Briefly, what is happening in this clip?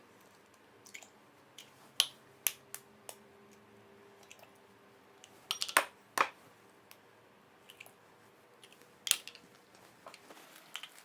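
Hen's eggs being cracked open into a mixing bowl.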